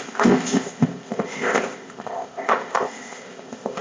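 A handful of light knocks and clicks from a portable radio being handled and set down on a hard surface, likely onto a scale to weigh it; the loudest knock comes about half a second in.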